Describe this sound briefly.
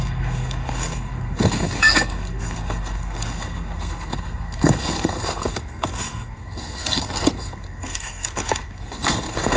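Steel axe heads clinking and knocking against one another as they are handled and set back into a cardboard box: several separate sharp clinks.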